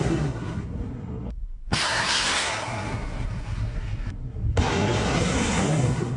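Kh-35 Uran anti-ship cruise missiles launching from a frigate's deck: the loud roar of the solid-fuel rocket booster. The roar cuts off abruptly about one and a half seconds in and again about four and a half seconds in, each time returning just as loud.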